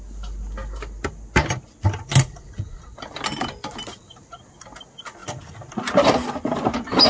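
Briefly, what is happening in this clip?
Handling noises from a Philips Iridium street lantern's plastic housing being opened and its lamp holder worked by gloved hands: irregular clicks, knocks and rubbing rattles.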